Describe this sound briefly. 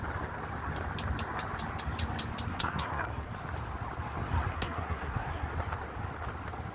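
Steady engine and tyre rumble of a road vehicle crossing a bridge, heard from inside the vehicle.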